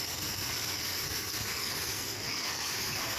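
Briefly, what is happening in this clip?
Steady workshop machine noise.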